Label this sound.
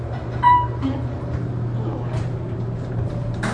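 elevator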